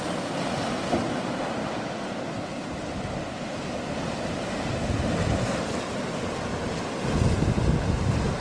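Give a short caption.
Sea surf washing in over a rocky shore, a steady rush of breaking water.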